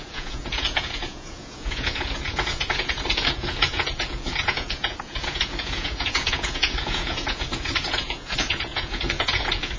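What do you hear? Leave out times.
Rapid typing on a computer keyboard.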